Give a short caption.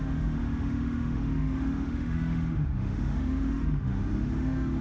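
A vehicle engine revving on sand dunes, its pitch rising and falling.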